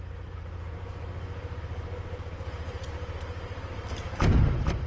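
Low steady rumble as heard inside a car, then a car door shut with a loud thump near the end.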